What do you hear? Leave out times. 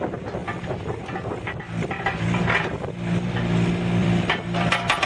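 IHI 15NX2 mini excavator's Yanmar three-cylinder diesel engine running.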